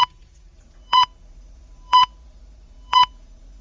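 Radio hourly time signal: four short, identical high beeps, one a second, counting down to the top of the hour, over a faint low hum.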